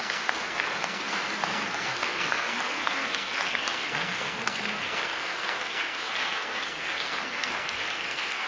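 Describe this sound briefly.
Audience applauding.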